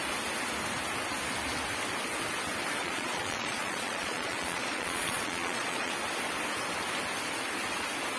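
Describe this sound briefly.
Heavy rain falling steadily onto wet ground and puddles: an even, unbroken hiss of splashing drops.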